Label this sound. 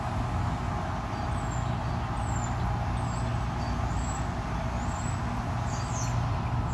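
songbird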